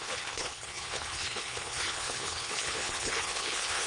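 Ginger-garlic and green-chilli paste frying with onions in hot mustard oil in an aluminium kadai, sizzling more loudly as it is stirred. A flat spatula scrapes through the mix and knocks against the pan a few times, about half a second in and again near three seconds.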